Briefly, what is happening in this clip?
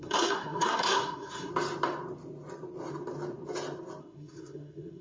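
Plastic clicks, scrapes and creaks as a toilet cistern fill valve is handled and pushed into place inside the tank.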